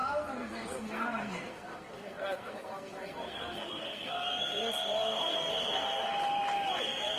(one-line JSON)
{"title": "Zagreb Pride 2011. 4 - Recapitulation of the first 10 years", "date": "2011-06-18 16:15:00", "description": "recapitulation of the first 10 years", "latitude": "45.81", "longitude": "15.98", "timezone": "Europe/Zagreb"}